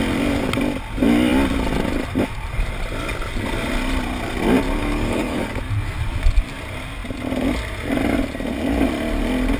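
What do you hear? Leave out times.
Off-road motorcycle engine revving up and down as the throttle is worked.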